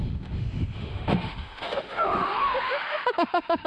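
Low rumbling noise with a sharp knock about a second in, then the wavering whine of a 1/10 electric RC truggy's motor under throttle, and laughter near the end.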